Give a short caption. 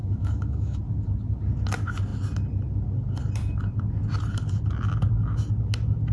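Fingers and fingernails handling a hard plastic screw-on bottle lid: scattered light clicks, taps and scratches of nail on plastic.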